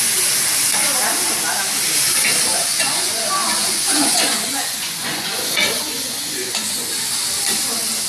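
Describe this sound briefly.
Dakgalbi, spicy chicken with cabbage and perilla leaves, sizzling in a hot cast-iron pan with a steady hiss. A utensil stirring the food clacks sharply against the pan several times.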